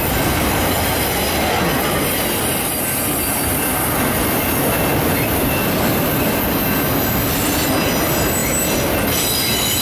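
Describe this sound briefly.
Freight train of autorack cars rolling past close by: steady rumble of steel wheels on the rails with high-pitched wheel squeal riding on top.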